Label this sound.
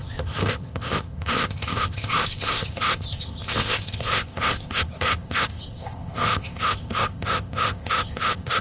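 wood carving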